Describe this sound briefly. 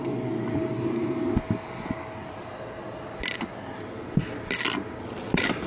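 Shark vacuum running with its extension wand and crevice tool, giving a steady hum with a faint tone, broken again and again by brief scrapes and knocks as the tool is drawn along the baseboard and carpet edge.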